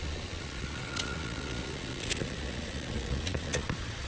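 Heavy thunderstorm rain pouring steadily, with a low rumble under it. A few sharp ticks sound once about a second in, once just past two seconds, and several times close together near the end.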